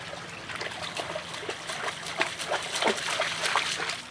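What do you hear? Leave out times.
A black Labrador wading and splashing through a shallow stream, water sloshing and slapping around its legs in irregular bursts.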